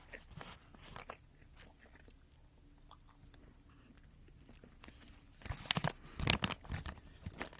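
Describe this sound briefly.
Chewing gum close to a microphone.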